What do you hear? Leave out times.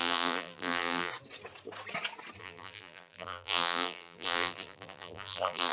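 A man slurping spicy ramen noodles off chopsticks.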